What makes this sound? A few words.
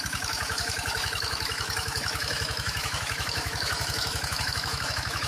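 hand tractor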